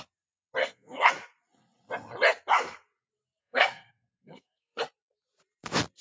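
A dog's angry barking: about ten short, sharp barks in an irregular run, the loudest in the first three seconds.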